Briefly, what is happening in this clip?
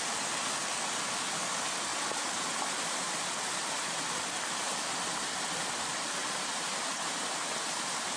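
Off-road 4x4s wading a rocky forest stream: a steady rushing of water mixed with engine noise.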